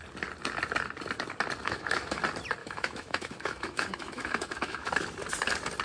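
Small wooden cart with a wire-mesh basket rattling and clattering as its little wheels roll over tile paving, a dense run of irregular clicks.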